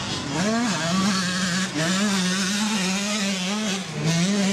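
Small motocross bike engine revving as it rides the dirt track, its note rising and falling with the throttle and dipping briefly twice.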